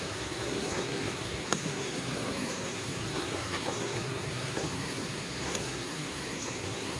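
Outdoor ambience: a steady hiss with a short, high chirp repeating about once a second, and a couple of faint clicks.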